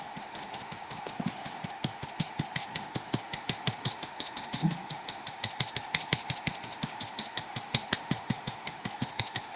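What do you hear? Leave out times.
Paintbrush tip tapping repeatedly on watercolour paper, dabbing on tiny dots.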